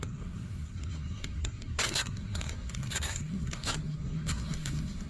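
Metal pliers clicking and rattling against the lure's hooks while working them out of a snook's mouth, with a sharp clack about two seconds in and more clicks after. A steady low rumble runs underneath.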